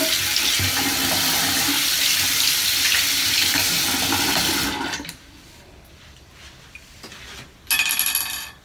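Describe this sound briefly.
Water running in a bathroom.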